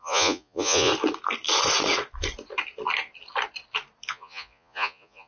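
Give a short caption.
Close-miked biting and tearing into sauce-glazed braised meat on the bone.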